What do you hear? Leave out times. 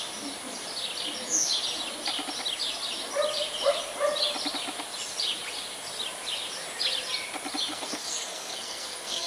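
Background chorus of many small birds chirping, a dense run of short high-pitched calls overlapping one another, with a thin steady high tone underneath.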